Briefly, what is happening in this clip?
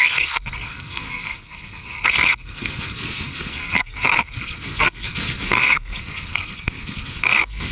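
Handling noise from a small action camera being jostled and tumbled about: irregular knocks, scrapes and rubbing against its housing, going on throughout.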